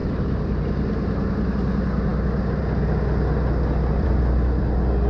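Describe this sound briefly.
Diesel engine of a Khlong Saen Saep canal express boat running, heard from on board as a steady deep drone.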